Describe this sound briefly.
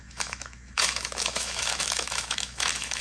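Thin clear plastic zip-top bag crinkling as it is handled and opened.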